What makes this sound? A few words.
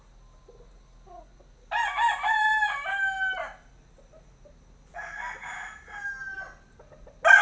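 rooster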